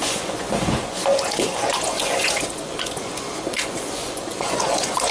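Wooden spoon stirring a thin tomato sauce in a deep frying pan: irregular wet splashes and light clicks of the spoon in the liquid.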